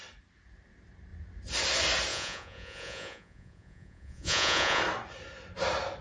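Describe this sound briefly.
A man breathing hard under exertion during a dead bug core exercise.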